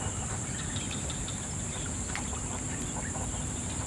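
Insects droning steadily at a high pitch, over a low steady rumble of outdoor background noise.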